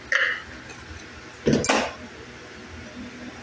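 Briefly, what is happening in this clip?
A steel ladle clinking and scraping against a metal pan while stirring kadhi: a few separate knocks.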